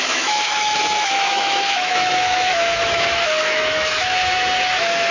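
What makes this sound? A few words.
steam cleaner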